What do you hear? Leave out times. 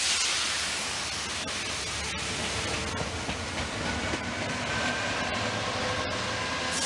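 A Class 66 diesel-electric freight locomotive, with its two-stroke V12 diesel engine running, passes close by hauling tank wagons: a steady rumble of engine and wheels with scattered sharp clicks.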